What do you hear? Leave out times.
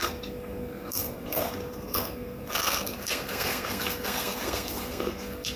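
Close-miked crunching and chewing of fried cassava chips (keripik singkong).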